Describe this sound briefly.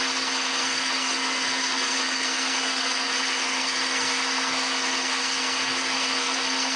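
Metal lathe running while a carbide insert takes a 60-thousandths-deep roughing cut along a round bar: a steady machine whine with the hiss of the cut throughout.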